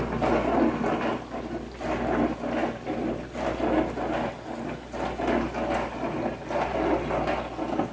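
HAVA R01 compact countertop dishwasher running its wash cycle: water spraying and splashing against the dishes and glass door, rising and falling in uneven surges, with a low steady hum underneath.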